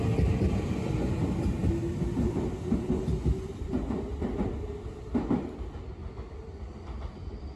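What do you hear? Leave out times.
Tokyu 7000 series electric train pulling away: its Toshiba IGBT VVVF inverter whine slowly rises in pitch as it accelerates, with the wheels clacking over rail joints.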